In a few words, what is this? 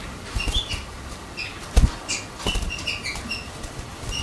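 canary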